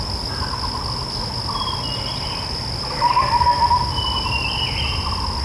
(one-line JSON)
{"title": "Hualong Ln., Yuchi Township - Bird and Frog sounds", "date": "2016-05-04 07:14:00", "description": "Bird sounds, Frog sounds\nZoom H2n MS+XY", "latitude": "23.93", "longitude": "120.89", "altitude": "725", "timezone": "Asia/Taipei"}